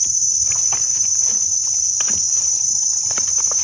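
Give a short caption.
Steady high-pitched chorus of insects buzzing without a break, with light scattered crackles and rustles of dry leaf litter as a mushroom is dug out of the ground by hand with a small knife.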